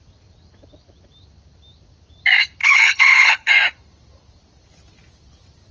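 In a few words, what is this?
rooster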